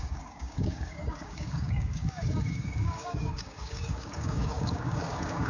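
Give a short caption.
Wind buffeting a handheld phone's microphone while riding a bicycle along a street, an uneven low rumble.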